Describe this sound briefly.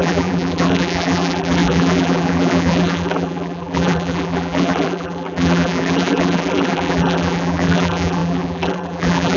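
Aerial fireworks display: a loud, continuous barrage of rapid, overlapping bangs and crackling from shells bursting in the sky, with no pause.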